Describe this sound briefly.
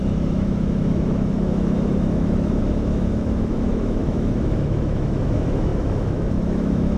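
Motorcycle engine running on the move, its pitch slowly rising and falling with the throttle, under steady wind rush on the microphone.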